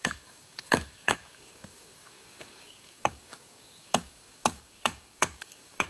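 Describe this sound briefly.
Hatchet chopping a short log section held on a fallen log, hewing out a spoon blank.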